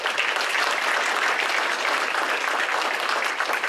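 Audience applauding: dense, steady clapping from many hands that starts suddenly.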